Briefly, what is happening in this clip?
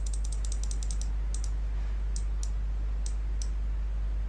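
Computer mouse clicking.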